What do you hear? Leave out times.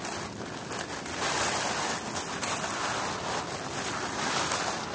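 Large plastic sheet rustling and crinkling as it is unfolded and spread out by hand, in surging swells of rustle.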